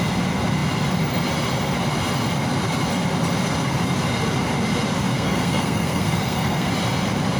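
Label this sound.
freight train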